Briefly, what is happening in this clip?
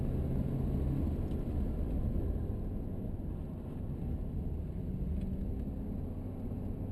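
BMW 118d's four-cylinder turbodiesel engine heard from inside the cabin while driven hard, its note rising with the revs and dropping back at gear changes.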